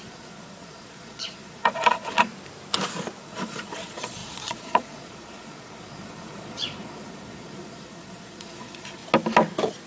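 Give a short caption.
Handling noise as accessories are picked up and set down by hand: scattered small clicks, taps and rustles.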